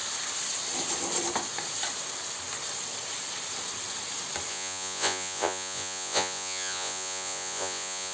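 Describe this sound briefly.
Diced chicken sizzling in a frying pan while a spatula stirs it, scraping and knocking against the pan.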